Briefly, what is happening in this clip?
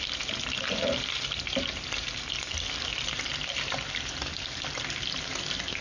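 Chicken pieces frying in hot oil in a pan: a steady, dense sizzle and crackle, with the odd knock of a plastic spatula turning the pieces.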